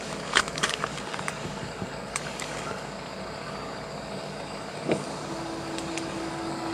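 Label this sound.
plastic tray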